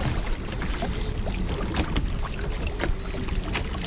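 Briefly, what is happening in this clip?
Steady low rumble of wind on the microphone and water moving along a slowly trolling boat, with a few light clicks.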